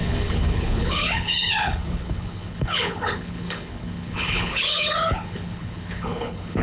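Kitten mewing: a series of short, high, wavering calls, the loudest about four and a half seconds in, with fainter mews near the end, over a steady low hum.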